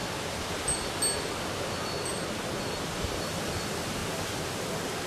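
Steady rain falling in a thunderstorm, an even hiss, with a few brief high tinkling notes about a second in.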